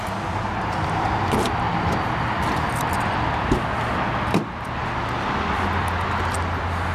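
Driver's door of a 1994 Cadillac Fleetwood Brougham being opened: a small click and then a sharper latch snap a little past halfway as the handle is pulled, over steady outdoor background noise.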